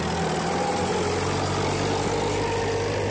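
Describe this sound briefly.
Tracked vehicle driving close past: engine running with the noise of its tracks, growing louder as it passes and fading as it moves away.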